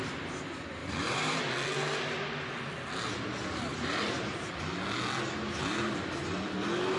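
Monster truck engines revving hard again and again, the pitch sweeping up and falling back in repeated arcs.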